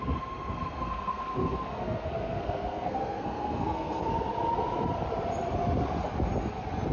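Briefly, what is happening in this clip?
BART trains' electric traction motors whining, with the pitch gliding as a train pulls along the platform.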